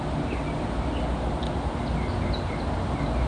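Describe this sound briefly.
Small birds chirping again and again in short high notes over a steady hiss.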